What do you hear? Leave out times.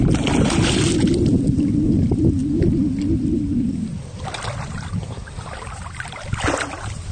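A freshly landed walleye flopping in shallow, grassy water at the lake's edge, splashing in a few short bursts.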